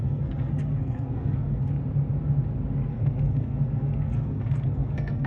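Steady low mechanical hum with a constant pitch, with scattered faint clicks and taps over it.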